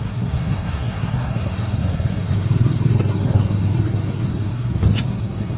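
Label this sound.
monkey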